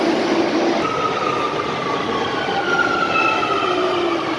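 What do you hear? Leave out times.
Metrovalencia electric train running along an underground station platform, with a steady rumble and several whines that glide down in pitch.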